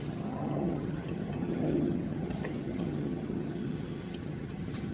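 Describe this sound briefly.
Steady low hum of an idling engine.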